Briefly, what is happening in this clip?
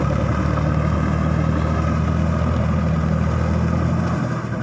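Farmtrac 6050 4WD tractor's diesel engine running steadily under load while it drives a rotavator through wet paddy soil.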